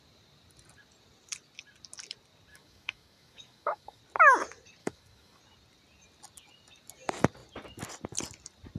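A puppy gives a faint squeak and then, about four and a half seconds in, a short whimper that slides down in pitch. Soft rustling and clicks follow, from its fur brushing against the phone's microphone.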